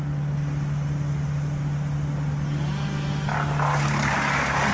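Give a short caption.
Tow-behind brush chipper's engine running.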